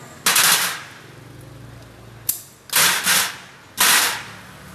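Pneumatic impact wrench rattling in three short bursts, with a sharp click between the first and second, tightening bolts on a scooter's belt-drive cover.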